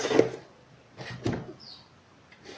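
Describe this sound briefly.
Craft supplies being handled on a tabletop.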